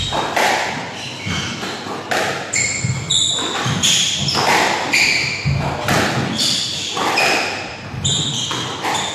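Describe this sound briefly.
Squash rally: the ball cracks off racquets and the court walls in a run of sharp, irregular impacts, with short high squeaks from the players' shoes on the wooden court floor between them, echoing in the enclosed court.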